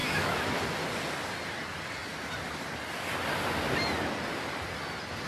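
Ocean surf breaking and washing in, a steady rush that swells twice, near the start and again around four seconds in.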